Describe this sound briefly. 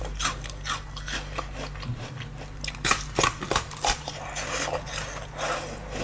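Close-up eating sounds.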